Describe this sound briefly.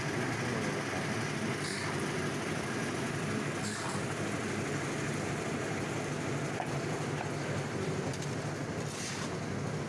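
An engine-driven drum concrete mixer runs steadily, a loud constant engine hum with churning noise.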